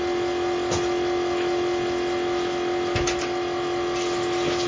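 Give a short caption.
1968 Ford Torino exhaust running loudly on a cold start.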